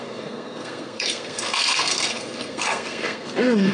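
Crunching bites of crispy Church's fried chicken: a crackly crunch about two seconds in and a smaller one after it, then a short hum-like voice sound near the end.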